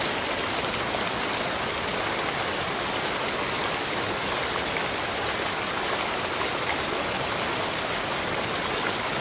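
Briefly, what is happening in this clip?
Steady, unbroken rush of water, even in level throughout.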